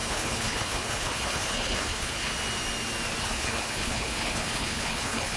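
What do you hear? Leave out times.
Radio-control airplane heard from a camera on board in flight: its motor and propeller give a thin whine that drifts slowly up and down in pitch, under a loud, steady rush of wind over the camera.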